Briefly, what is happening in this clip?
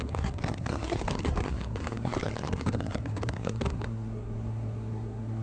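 Steady electrical buzz with a stack of overtones, unchanging in pitch, from an analog FPV video receiver's recorded audio channel.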